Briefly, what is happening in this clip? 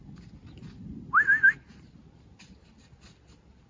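A person whistling to call a dog back.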